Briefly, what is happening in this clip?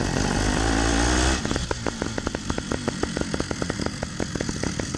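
Twin Phantom 85 two-stroke bicycle engines running together on a motorized bicycle under way, a dense, rapid popping.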